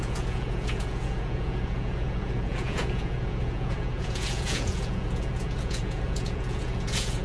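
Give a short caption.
A steady low machine hum with scattered light knocks and clicks.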